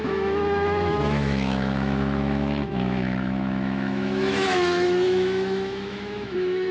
Jacksons Ln, Scarborough, UK - barry sheene classic 2009 ... practice ...